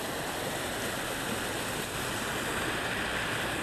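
A small river swollen by heavy rain, muddy floodwater rushing fast and churning down a stone-walled channel with a steady rush.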